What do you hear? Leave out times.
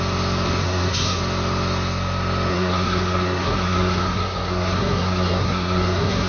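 Cutting torch hissing steadily as it cuts a long strip from steel plate.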